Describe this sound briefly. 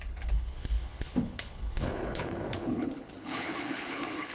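Running water.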